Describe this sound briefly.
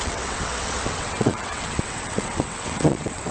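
Wind buffeting a handheld camera's microphone outdoors: a steady low rumble and hiss, with a few faint soft knocks.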